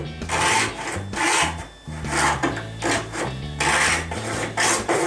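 Hacksaw cutting through a grey plastic (PVC) overflow pipe: rasping back-and-forth strokes, one to two a second.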